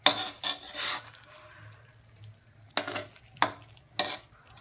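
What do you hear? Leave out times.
Spatula stirring fish steaks in thick masala gravy in a non-stick kadai: irregular scrapes and sharp knocks of the spatula against the pan.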